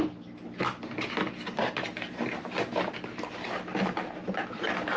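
Irregular clicks, taps and rustling of packaging as a power cord and its adapter are taken out of the box.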